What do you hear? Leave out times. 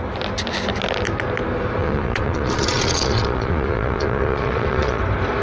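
Sharp light clicks and clinks from a wire-cage pendant lamp with stained-glass butterflies being handled and hung up.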